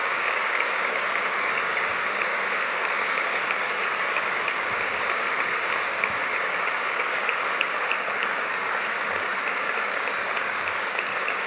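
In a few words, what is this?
audience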